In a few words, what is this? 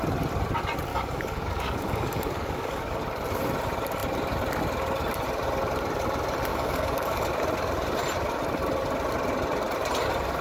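tractor engine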